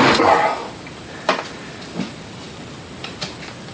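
Hand tools working on the metal motor housing of a 1934 Sunbeam Mixmaster during disassembly: one loud knock just after the start, then scattered light clicks and taps.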